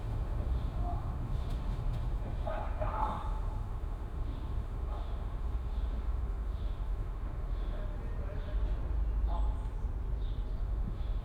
(binaural) quiet Sunday morning at the balcony at Nogatstraße. an aimlessly wandering man explaining something to a family who are packing their car for vacation trip.
Berlin, Germany, 31 May